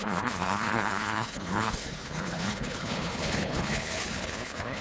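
Motocross motorcycle engines revving hard, the pitch rising and falling quickly and unevenly as the riders work the throttle over rough ground.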